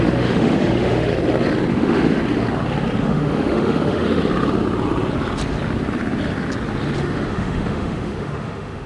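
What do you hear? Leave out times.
Boeing B-17 Flying Fortress's four Wright R-1820 Cyclone radial engines droning steadily on a low pass.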